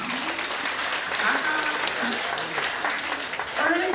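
Audience applauding steadily, with a few voices mixed in.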